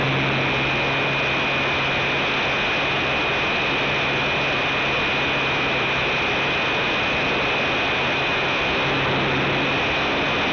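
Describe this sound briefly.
Hobbyzone Super Cub RC plane in flight, heard from its onboard camera: a loud, steady rush of air over the microphone with the electric motor's steady high whine, the recording heavily overloaded.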